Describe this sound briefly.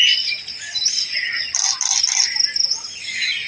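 Several birds calling and chirping.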